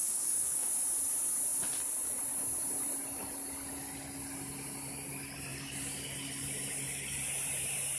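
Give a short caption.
Industrial automatic circular hemming sewing machine running as it hems a T-shirt, with a steady hiss of factory machinery throughout.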